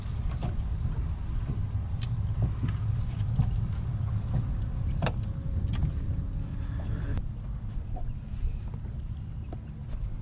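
Scattered knocks and clatter of a freshly landed black drum and tackle being handled on a fiberglass boat deck, over a steady low rumble.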